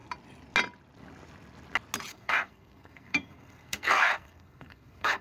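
Spatula scraping and clacking against a frying pan while stir-frying sliced okra, bottle gourd and bell pepper, in irregular strokes with one longer scrape about three and a half seconds in. A low frying sizzle runs underneath.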